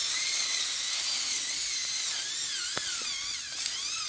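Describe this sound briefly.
Electric drive motors and gear train of a Lego Technic 6x6 RC crawler whining under load as it drives, the pitch wavering up and down with speed.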